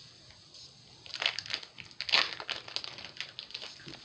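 Foil wrapper of a Pokémon card booster pack crinkling as it is torn open and the cards pulled out: a cluster of sharp rustles starting about one and a half seconds in, loudest just past the middle.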